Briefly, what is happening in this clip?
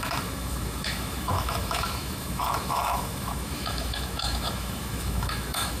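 Light clicks, taps and rustles of hands handling a small metal sewing-machine bobbin and thread.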